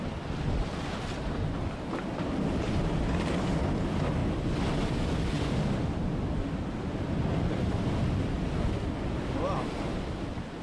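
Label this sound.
ocean waves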